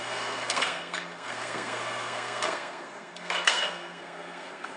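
A small horizontal metal-cutting bandsaw running, then stopping about two and a half seconds in. A few sharp metallic clanks follow as a cut steel plate is handled.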